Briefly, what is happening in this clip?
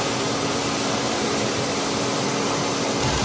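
Ridgid wet/dry shop vacuum's brushed motor, freshly repaired with a new armature resistance and adjusted carbon brushes, running steadily at full speed.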